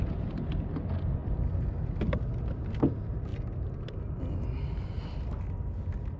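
Steady low rumble of wind on the microphone, with a few sharp clicks and knocks as a small sheepshead is handled and unhooked over a kayak, and a brief hiss about four and a half seconds in.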